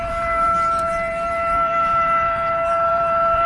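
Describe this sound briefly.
Civil-defence warning siren sounding one steady, unbroken tone. It is the siren sounded simultaneously across Indonesia to mark the Independence Day commemoration.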